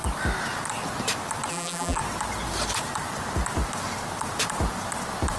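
Two ping-pong balls bounced over and over on table tennis paddles: sharp, light ticks from two players overlapping in an uneven rhythm of about three a second.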